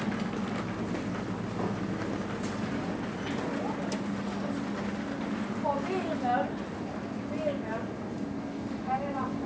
ekholmen, supermarket - ekholmen, supermarket (2)
Linköping, Sweden